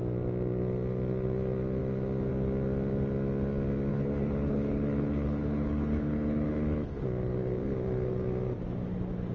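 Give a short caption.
Motorcycle engine heard from the rider's seat, pulling away and accelerating up through the gears.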